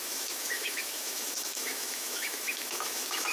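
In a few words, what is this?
ducklings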